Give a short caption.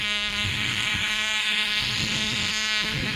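Small 1/2A-size model airplane engine buzzing at high revs in flight, its pitch wavering as the plane moves about, with gusts of wind buffeting the microphone.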